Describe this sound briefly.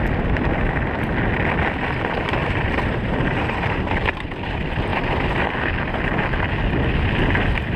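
Steady wind rush on the microphone from a mountain bike moving along a snowy trail, mixed with the bike's riding noise and a few short knocks.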